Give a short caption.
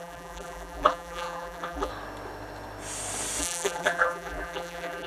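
Mouth inflation of a vinyl clownfish pool toy.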